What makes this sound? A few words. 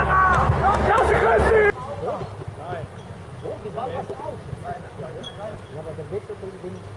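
cheering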